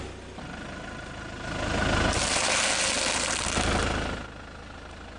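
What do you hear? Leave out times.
A car tyre rolling over liquid-filled drink cartons and plastic bottles and crushing them, with the car's engine running.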